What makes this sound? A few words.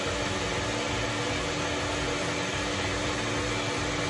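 blender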